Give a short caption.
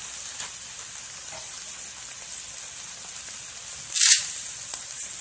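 Sausage, onion and tomato frying in a pan: a steady high sizzle with a few faint crackles.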